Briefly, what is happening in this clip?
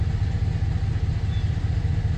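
Pickup truck engine idling steadily, a low even rumble heard from inside the cab.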